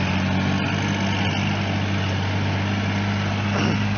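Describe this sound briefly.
Kubota L3200D tractor's D1503 three-cylinder diesel engine running.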